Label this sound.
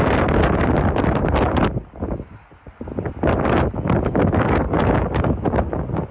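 wind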